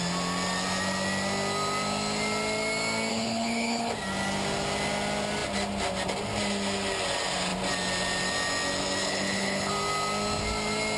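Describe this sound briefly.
Ginetta Junior race car's engine heard from inside the cockpit under hard driving.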